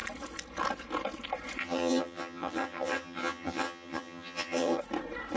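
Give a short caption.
Close-miked mouth sounds of slurping and chewing hot dry noodles in sesame sauce: a steady run of wet smacks and clicks.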